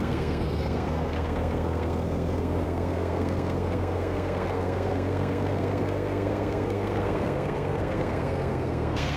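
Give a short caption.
Motorcycle engines running steadily at cruising speed, heard from a bike riding close behind.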